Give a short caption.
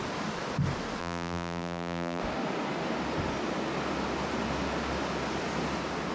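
Steady rain falling in forest, a constant even hiss, with a few louder single drops landing close by.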